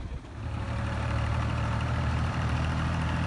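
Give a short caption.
Universal U445 tractor's diesel engine running steadily while it pushes a front-mounted grain blade through piled rice.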